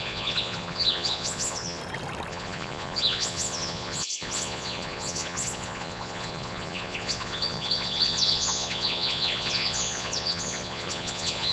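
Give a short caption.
Waterfall splashing into a rock pool, a steady rush of water.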